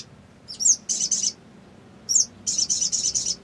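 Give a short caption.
Male olive-backed sunbird singing from a cage.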